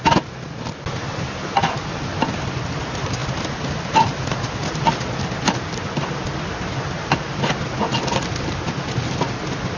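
Metal tin of canned luncheon meat being knocked and handled to free the block of meat: about eight sharp metallic knocks and clinks at uneven intervals, the loudest a little past three and a half seconds in, over a steady background hiss.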